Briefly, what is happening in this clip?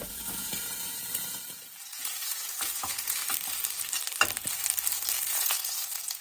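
Food sizzling in a frying pan while it is stirred, with a few sharp knocks of a utensil against the pan.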